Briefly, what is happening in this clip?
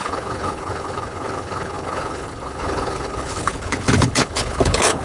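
Diesel engine of a 2015 Hino light truck idling steadily.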